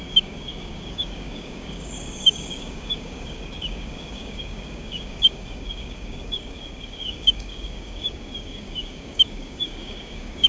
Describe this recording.
Night cicadas and other creatures of the night, trees cracking on wind and the ocean nearby. Recorded with a SD mixpre6 and a pair of primos 172 in AB stereo configuration.